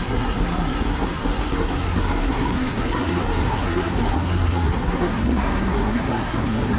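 Steady low rumble of city street traffic, with a deeper hum that swells from about one and a half to four and a half seconds in.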